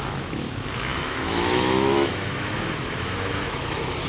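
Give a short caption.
Dirt bike engines revving up and down as the bikes ride past, the pitch rising and falling with the throttle.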